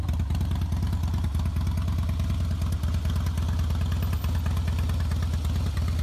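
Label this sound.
motorcycle engine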